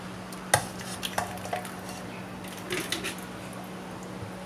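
A spatula knocking and scraping against an aluminium pot as pieces of boiled cassava are lifted out, with a few sharp clicks about a second in, around three seconds and at the end.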